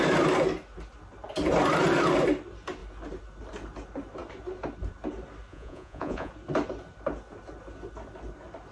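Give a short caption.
Domestic electric sewing machine stitching jersey fabric in three short runs.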